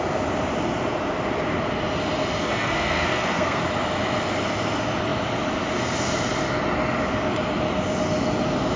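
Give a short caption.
Jet engine noise from a UPS wide-body twinjet freighter climbing out on takeoff power.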